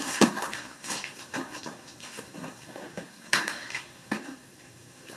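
A key scratching and slitting through packing tape on a cardboard box, with crackling tape, brief tearing strokes and a few sharp taps.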